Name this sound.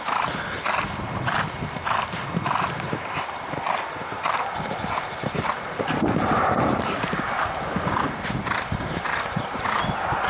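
horse hooves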